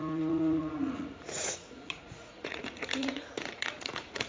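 A cow mooing once, one long call of about a second and a half. It is followed by a short hiss and a run of quick scratchy taps.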